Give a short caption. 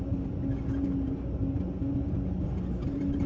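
Caterpillar 320C excavator's diesel engine and hydraulics running steadily under load while digging and swinging, heard from the cab, with a steady hum.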